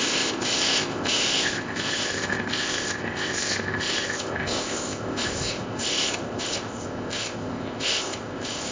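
Preval aerosol sprayer spraying DuraCoat firearm finish onto a rifle buttstock in a string of short hissing bursts, about two a second, laying on a third light coat.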